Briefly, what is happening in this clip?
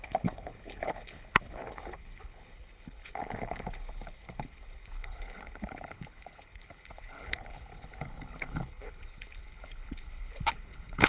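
Underwater sound picked up through a camera's waterproof housing as it moves through the water over a reef.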